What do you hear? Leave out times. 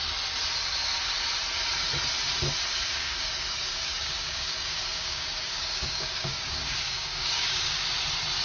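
A few knocks and clatter over a low steady hum.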